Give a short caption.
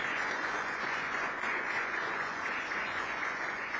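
Audience applauding in a concert hall.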